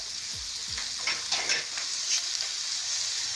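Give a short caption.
Chopped onion and a spoonful of ground garlic sizzling in hot oil in a frying pan, with a couple of short clicks.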